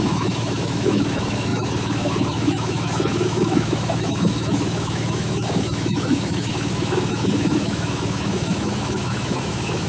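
Small red single-cylinder diesel engine running steadily, driving a corn husker-sheller that is husking and shelling whole corn ears as they are fed in, with a dense mechanical noise over the engine and scattered small ticks.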